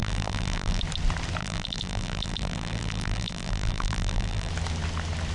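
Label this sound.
Geiger counter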